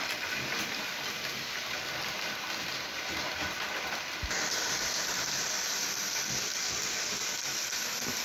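OO-gauge model trains running on sectional track: a Bachmann GWR 94xx pannier tank with coaches and a Hornby J50 with goods wagons, giving a faint, steady rolling patter of small wheels on rail. A soft knock comes about halfway through.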